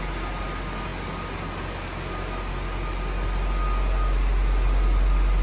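Jaguar XJ Sport's V8 engine idling with a steady low rumble, growing louder about halfway through.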